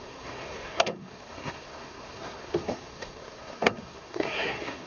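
Hose clip pliers working the spring-band hose clips on the coolant header tank pipes: a few sharp metallic clicks, the loudest about half a second in and again about three and a half seconds in, with a brief scrape just after the second.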